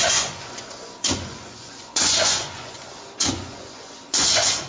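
Holis MS 500 automatic horizontal-blind machine cycling, each cycle feeding a slat into the ladder cords. Its sound is a repeating series of hissing bursts, about one a second: longer hisses take turns with shorter, sharper ones.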